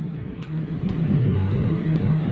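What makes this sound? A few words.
vehicle engine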